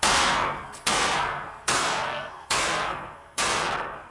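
Five gunshots fired at a steady pace, a little under a second apart, in an indoor shooting range. Each shot is loud and sharp, with a long echo off the concrete lane walls that fades before the next.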